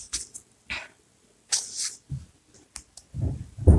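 Short clicks and rustles from a smartphone being handled and tapped close to its microphone, then a louder low rumble of handling noise in the last second or so.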